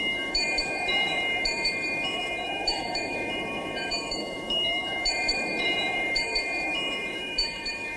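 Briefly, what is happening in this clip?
Chime-like ringing tones.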